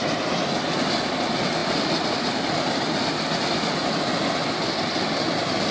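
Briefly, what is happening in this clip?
Tracked combine harvester working through ripe paddy. Its turbocharged Kirloskar 4R1040 diesel engine runs steadily under load, mixed with a dense mechanical rattle from the machine at work.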